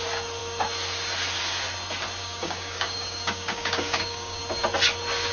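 Small shop vacuum running with a steady whine as its hose sucks up sawdust around a miter saw. Short clicks and taps of debris and the nozzle against the saw come more often in the second half.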